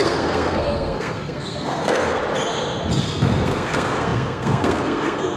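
Squash ball struck back and forth by two players: repeated sharp racket hits and ball smacks off the court walls, mixed with short, high squeaks of court shoes on the floor.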